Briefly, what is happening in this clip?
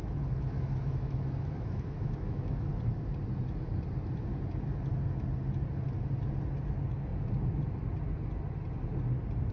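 Car driving on the road: a steady low rumble of engine and tyre noise.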